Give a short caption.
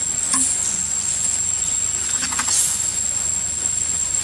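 Insects droning steadily at one high pitch over a low background hum.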